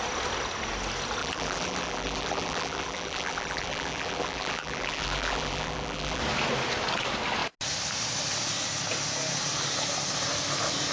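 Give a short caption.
Shallow creek water running over rocks, with a Jeep Wrangler's engine running as it drives up the rocky creek bed and sharp clicks of stones.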